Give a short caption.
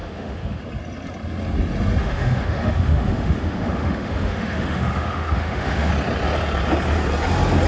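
Land Rover Defender on 35-inch mud-terrain tyres driving past.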